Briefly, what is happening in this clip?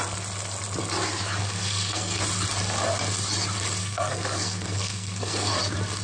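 Vegetables in sauce sizzling in a stone-coated wok as a slotted metal spoon stirs them, scraping and clacking against the pan.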